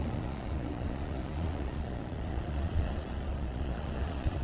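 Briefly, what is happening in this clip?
Heavy ocean surf surging and crashing into a rocky shoreline, a steady churning rush with seawater pouring off the rock ledges.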